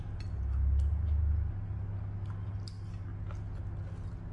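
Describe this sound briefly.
Close-miked eating by hand: chewing and mouth smacks, with small clicks of fingers picking rice off a plate, over a steady low hum.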